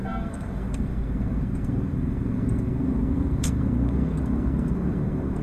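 Computer mouse and keyboard clicks while an order is entered, over a steady low room hum: a few faint ticks, a brief faint tone near the start, and one sharp click a little over halfway through.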